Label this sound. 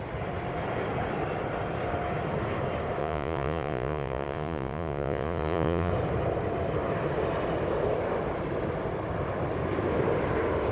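jet engine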